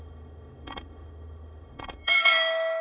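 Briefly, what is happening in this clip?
A thump and two short clicks.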